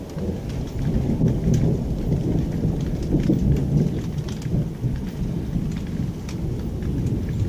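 Thunder rumbling low and rolling, swelling about one and a half and three and a half seconds in, over steady rain with scattered drops ticking close by.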